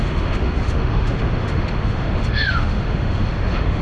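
Steady low rush of the American Falls at Niagara, with one short bird call falling in pitch about two and a half seconds in.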